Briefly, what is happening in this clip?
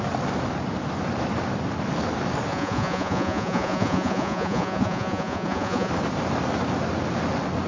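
2004 Harley-Davidson Fat Boy's V-twin engine running steadily at highway cruising speed, mixed with steady wind and road noise.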